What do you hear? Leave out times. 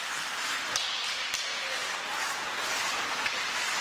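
Ice hockey play on the rink.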